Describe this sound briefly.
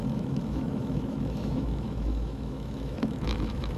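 Wind rushing over a bike-mounted camera's microphone, with tyre and road noise from riding a bicycle on tarmac.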